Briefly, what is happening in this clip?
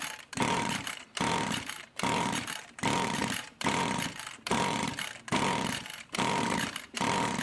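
Stihl two-stroke string trimmer being pull-started again and again.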